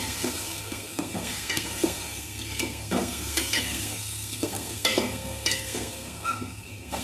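A spatula stirring and scraping rice and moong dal as they fry in spiced oil in a metal pot, over a steady sizzle. The scrapes come about once a second.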